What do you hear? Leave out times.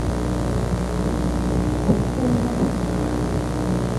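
Steady electrical mains hum, a buzzy stack of steady tones, on a 1970s videotape soundtrack.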